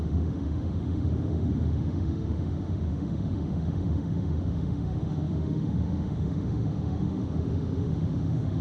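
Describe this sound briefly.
Steady rushing of a rocky woodland creek, heard as a constant low rumble of water, with a faint steady high whine above it.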